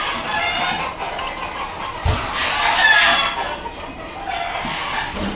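Chickens clucking in the background, with a couple of dull knife thuds on a cutting board as a fish is cut up, about two seconds in and near the end.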